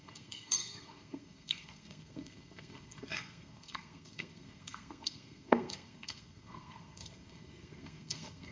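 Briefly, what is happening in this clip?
Chewing and biting on vegetables, with a fork and knife clinking and scraping against a frying pan in a series of sharp clinks.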